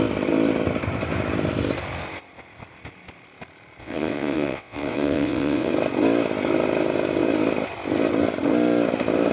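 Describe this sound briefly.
Beta Xtrainer 300 two-stroke dirt bike engine on the move, revs rising and falling with the throttle.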